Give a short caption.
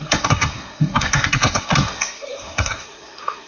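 Irregular clicks and taps of typing on a computer keyboard, in uneven runs with short pauses, over a steady electrical hum.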